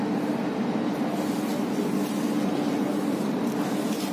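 Dal-processing machinery running steadily: a continuous mechanical rumble with a hum, and faint short hisses now and then.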